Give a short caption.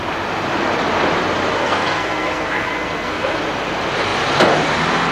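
A BMW 5 Series saloon driving up and stopping amid steady street traffic noise.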